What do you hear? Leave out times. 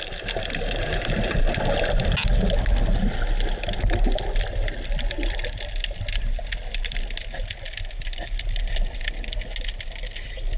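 Muffled water noise heard underwater.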